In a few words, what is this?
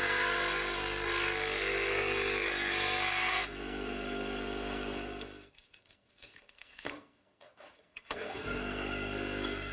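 bench grinder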